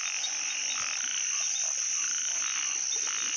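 A chorus of narrow-mouthed frogs (อึ่ง) calling after rain, overlapping croaks repeated about twice a second, over a steady high insect drone.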